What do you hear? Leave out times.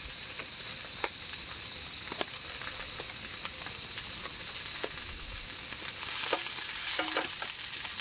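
A hamburg steak sizzling in an aluminium mess tin over a wood fire, a steady frying hiss with many small pops and crackles throughout.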